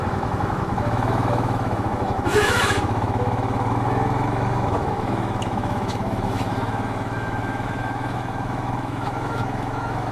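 Royal Enfield Himalayan's single-cylinder engine running steadily as the motorcycle pulls away and rides along the road, heard from the rider's seat. A short hiss about two and a half seconds in.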